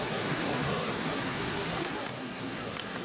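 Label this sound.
room ambience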